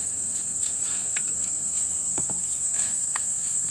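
Steady high-pitched insect chirring with a few faint light taps.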